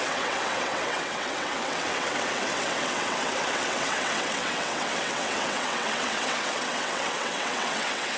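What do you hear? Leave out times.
Steady wheel-on-rail noise of a CSX freight train's tank cars and covered hopper cars rolling past.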